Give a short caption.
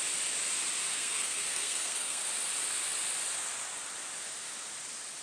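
Water pouring over a low concrete weir across a river and splashing into the shallow channel below.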